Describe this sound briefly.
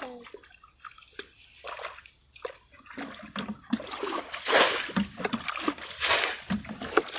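A plastic bucket bailing and pouring shallow muddy water, with repeated splashing and sloshing.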